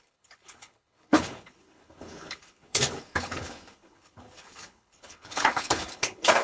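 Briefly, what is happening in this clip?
A motherboard being handled and fitted into a steel PC tower case: irregular spells of knocks, clatter and scraping, with short quiet gaps between them.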